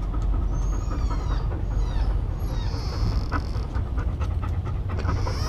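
Belgian Malinois panting steadily, the heavy panting of an anxious, thirsty dog.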